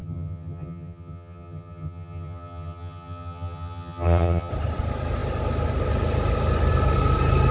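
Approaching Union Pacific diesel freight train: the low rumble of the locomotives grows steadily louder, and the horn sounds, swelling in the second half as the train nears.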